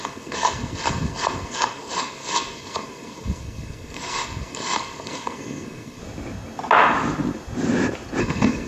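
Chef's knife slicing bok choy into thin strips on a wooden cutting board, a steady rhythm of about two to three strokes a second, then a few more strokes. About six and a half seconds in comes a sharp knock, the loudest sound, as the knife is put down on the board, followed by the leaves being handled and pulled apart.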